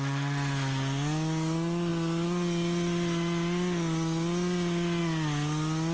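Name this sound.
chainsaw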